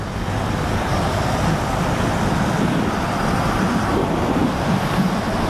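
Motorcycle engine running steadily at highway cruising speed, about 85 km/h, with wind rushing over the camera's microphone.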